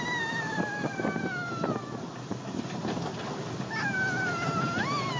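A young girl squealing on an amusement park ride. One long high squeal slides slowly down in pitch over the first two seconds, and a second high squeal comes in about four seconds in and rises near the end, over a noisy background with scattered clicks.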